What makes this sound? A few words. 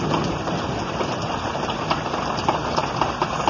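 rain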